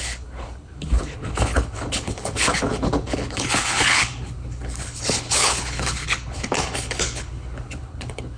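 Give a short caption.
Paper crafting at a table: paper and cardstock being handled and rustled, with scattered sharp clicks and taps at irregular intervals. A steady low hum runs underneath.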